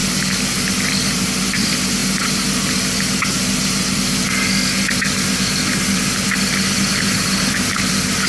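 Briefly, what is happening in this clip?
Lioness licking her fur, faint soft wet licks scattered over a steady background hiss and hum.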